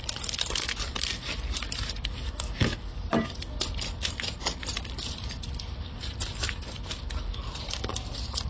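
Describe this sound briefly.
Gritty potting mix and small stones crackling and trickling as soil is loosened and shaken out of a succulent's root ball.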